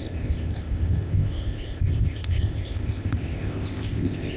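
Outdoor ambience: a low, fluctuating rumble with faint bird chirps over it, and two sharp clicks about a second apart midway through.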